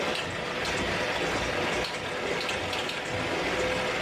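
Electric hand mixer running steadily, its beaters creaming eggs and sugar in a stainless steel bowl: a noisy, even whirr with scattered sharp clicks.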